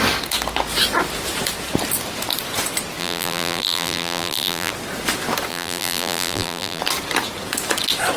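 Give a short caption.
Scarlet macaw eating seeds from a stainless steel bowl: irregular sharp cracks and crunches as its beak works the food, with clicks of the beak against the metal bowl.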